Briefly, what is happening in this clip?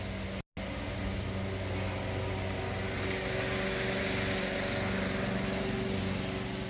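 A motor running steadily with a constant low hum.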